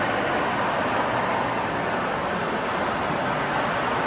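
Steady background din inside a large church, an even wash of noise with no distinct events.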